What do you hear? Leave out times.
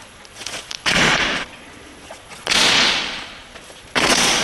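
Hydraulic hoses with metal end fittings tossed one at a time onto a concrete floor.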